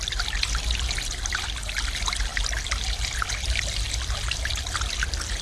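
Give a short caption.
Steady rush and splash of a stream pouring over a low weir in a thin sheet of falling water.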